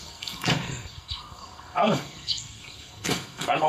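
Two sharp knocks from a meat cleaver striking a wooden chopping block and table while beef and bone are being cut, the first under a second in and the louder one just past three seconds.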